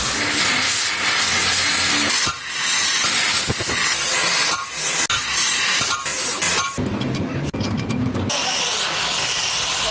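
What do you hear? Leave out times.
Gas torch hissing steadily as it heats a truck suspension trunnion housing, with sharp hammer blows on a steel drift held against the housing.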